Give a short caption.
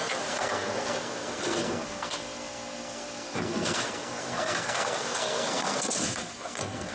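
Skateboard wheels rolling on concrete and a ramp, broken by a dozen or so sharp clacks of the tail popping and the board slapping or clattering down as ollies are tried.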